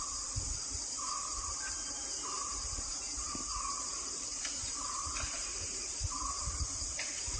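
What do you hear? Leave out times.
Forest insects droning in a steady high-pitched chorus.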